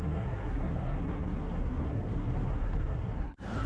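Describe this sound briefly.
Steady low rumble of a car idling, heard from inside the car's cabin.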